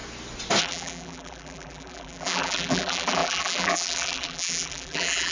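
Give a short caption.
A cat's paws knocking and scratching against a flat-screen TV and cabinet: a few single knocks.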